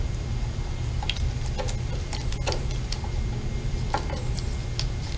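Scattered, irregular light clicks of a screwdriver driving a screw back into a Yamaha outboard's lower-unit gearcase, sealing it after the gear-oil fill. A sharper click comes at the very end, over a low steady hum.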